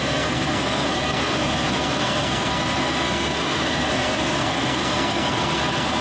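Fire truck engine running steadily, with a constant whine and a full, even hiss over it. It starts a moment in and fades out near the end.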